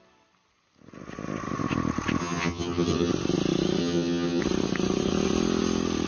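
Motorcycle engine running at speed, coming in about half a second in and holding a steady pitch.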